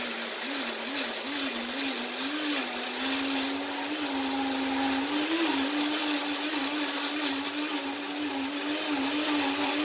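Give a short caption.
Willsence personal bottle blender running, its motor blending a thick green smoothie of spinach, avocado, banana and blueberries.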